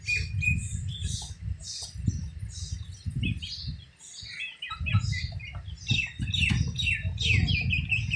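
Young chickens peeping: many short, high chirps overlapping throughout as the birds peck at grain, over a steady low rumble.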